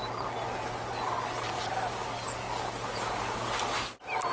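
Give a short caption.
Sandhill cranes calling.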